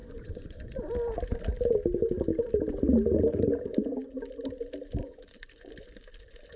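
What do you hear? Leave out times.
Underwater sound picked up by a camera below the surface.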